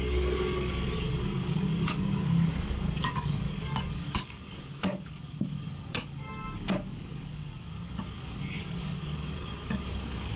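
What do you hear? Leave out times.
Butcher's cleaver chopping through goat head and leg bones. A few single blows come first.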